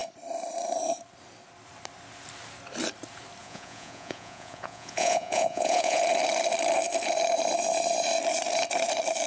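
A man slurping a drink through a plastic straw: a short slurp near the start, then one long, loud slurp with a steady tone from about four and a half seconds in.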